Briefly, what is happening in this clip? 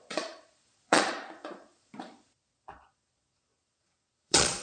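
A run of short knocks and scrapes from handling a metal Pullman loaf pan.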